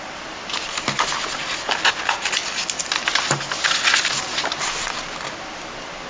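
Paper pages of a small paperback book being flipped through by hand: a quick run of page flicks and rustles that starts about half a second in and dies away a little before the end.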